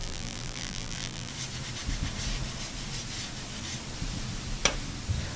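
Paintbrush rubbing watercolor paint onto textured watercolor paper in soft repeated strokes, with a single sharp click about four and a half seconds in.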